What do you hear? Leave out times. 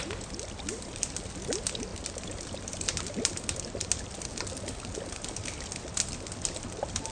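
Steady bubbling of a cauldron over a crackling fire, with scattered sharp crackles throughout.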